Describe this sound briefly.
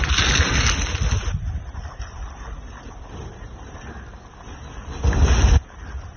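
Wind rumbling on a phone microphone, with bouts of rustling and splashing from a dog wading through flooded reeds.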